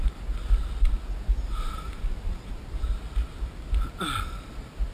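Uneven low rumble of wind and movement on a head-mounted action camera in a waterproof housing, with faint sharp knocks about two seconds apart from tennis ball strikes in a rally.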